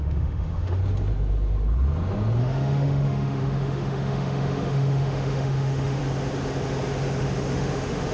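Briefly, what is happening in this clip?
Slick 540 aerobatic plane's six-cylinder Lycoming engine and propeller running steadily, heard from inside the cockpit during aerobatics.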